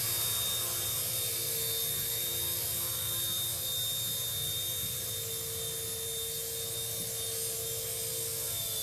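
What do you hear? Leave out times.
XK K110 micro RC helicopter hovering with its brushless tail motor: a steady whine from the rotors and motors.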